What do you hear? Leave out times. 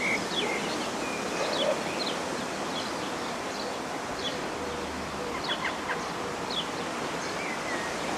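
Small birds chirping repeatedly over a steady background noise.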